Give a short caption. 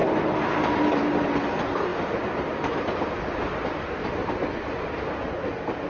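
Ichibata Electric Railway 3000 series electric train, an ex-Nankai 21000 series, passing by. Its wheels clack over the rail joints over a rumble, with a faint whine that falls slightly in pitch.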